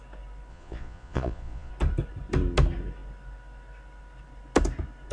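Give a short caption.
Typing on a computer keyboard.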